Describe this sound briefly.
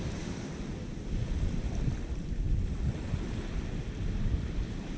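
Wind buffeting the microphone, with small waves washing on the shore.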